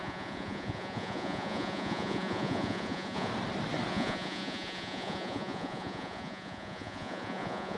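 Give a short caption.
Waves washing and breaking along the shore, swelling and easing, with wind gusting on the microphone and a faint low engine drone underneath.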